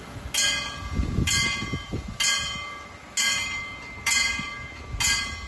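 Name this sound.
crossing bell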